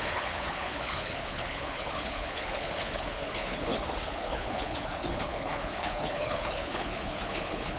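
Garden-scale model train running on outdoor track: a steady whir of its motor and wheels rolling on the rails, with occasional light clicks.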